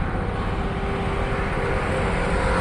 Binhai 2nd Rd., Gushan Dist. - walking on the Road
walking on the Road, Traffic Sound
Sony PCM D50+ Soundman OKM II